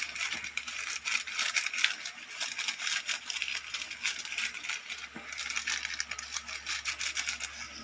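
Mussels sautéing in a pan, sizzling and crackling with dense fine pops, dying down to a quieter hiss near the end.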